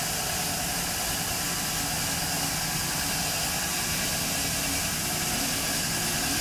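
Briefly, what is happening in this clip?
Homemade bandsaw mill sawing through a large elm log: the steady run of the motor and band blade under a strong hiss of sawdust being thrown out.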